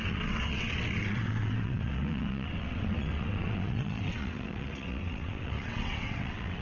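Road traffic noise: engines of a box truck, cars and motor scooters running close by in slow-moving traffic, with scooters and a motorcycle tricycle riding past.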